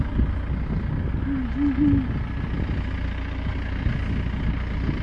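Safari jeep engine idling steadily, a continuous low hum, with a brief low wavering tone about one and a half seconds in.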